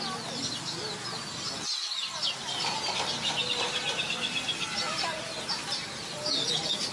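Small birds chirping and twittering, many short high calls, with a rapid trill from about two and a half to four and a half seconds in.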